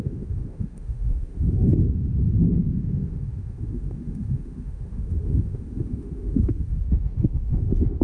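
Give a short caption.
Underwater sound on a mask-mounted GoPro while a snorkeler swims through a submerged rock tunnel.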